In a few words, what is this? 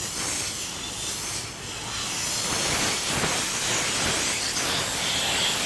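steam washer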